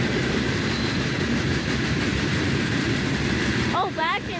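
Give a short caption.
BNSF freight train of open-topped hopper cars rolling past close by: a steady, loud rumble of wheels on rail with clickety-clack.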